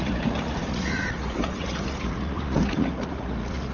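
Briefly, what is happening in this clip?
Small wooden boat's engine running steadily with a low hum.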